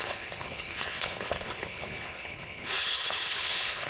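A few light clicks and taps, then a steady hiss about three seconds in that lasts about a second and stops.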